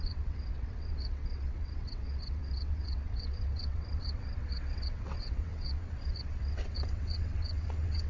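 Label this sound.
insect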